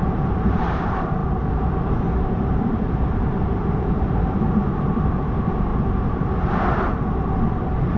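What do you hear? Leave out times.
Road and wind noise inside a car driving at motorway speed: a steady low rumble with a faint steady hum, and a few brief swells of noise as other vehicles go by.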